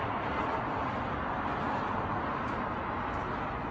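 Steady outdoor city background noise: an even hiss with no distinct sounds.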